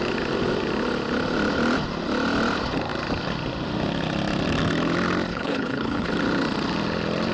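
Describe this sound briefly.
Beta RR 450 enduro motorcycle's four-stroke single-cylinder engine revving up and down under way on a dirt trail, with knocks and rattles as the bike goes over bumps.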